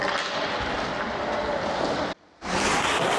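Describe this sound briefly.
Ice hockey game noise in a rink: skates scraping the ice with occasional clacks, as a steady noisy wash.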